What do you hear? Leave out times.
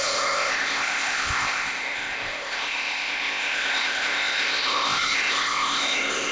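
Cutoff wheel spinning up and grinding through a sheet-steel pedal support bracket held in a vise, cutting a notch in several passes with brief pauses.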